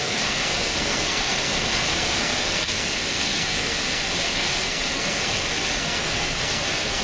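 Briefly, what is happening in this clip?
Steady roar of Iguazu Falls' cascading water, a dense even rushing noise.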